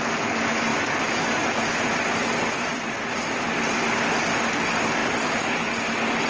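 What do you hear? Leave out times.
Stick welding arc crackling steadily as an electrode burns during an overhead weld, with a faint steady low hum underneath.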